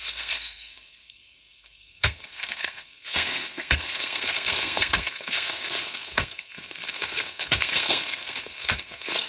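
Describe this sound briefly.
A short-handled mattock chopping into a bank of dry, crumbly earth.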